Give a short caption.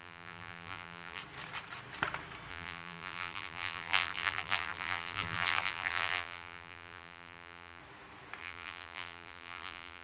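Bubble wrap crinkling and crackling as it is handled and cut open with scissors.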